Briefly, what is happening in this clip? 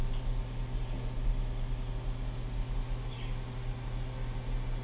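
Steady low hum of a running desktop computer's fans and liquid-cooling radiator, with scattered light clicks and taps.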